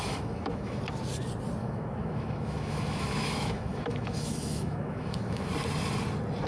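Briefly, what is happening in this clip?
Sewer inspection camera's push cable being pulled back through a clay pipe: a steady low rumble with a few sharp clicks.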